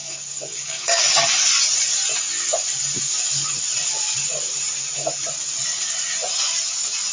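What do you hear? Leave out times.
Chopped peppers and onions frying in hot oil in a dark nonstick pan.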